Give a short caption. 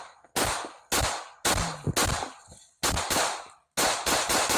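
Semi-automatic .22 LR pistol, a Taurus TX22 Compact, fired in a string of about fifteen shots, each a sharp crack with a short echo.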